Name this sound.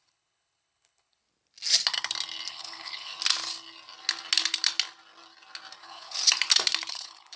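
spinning top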